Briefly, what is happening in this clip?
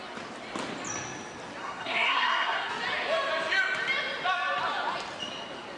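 Basketball bouncing on a hardwood gym floor, with sneaker squeaks and players' voices echoing in a large gym.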